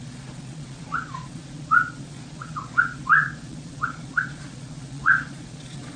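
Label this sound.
pet bird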